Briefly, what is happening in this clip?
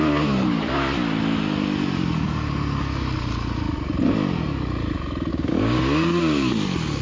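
Dirt bike engine being ridden hard, its pitch rising and falling again and again as the throttle opens and closes and the gears change.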